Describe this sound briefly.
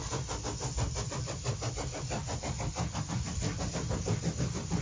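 Engine of a full-size locomotive running on a recorded soundtrack.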